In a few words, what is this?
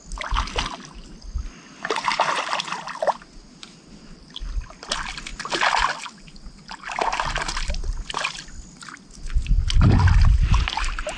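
water splash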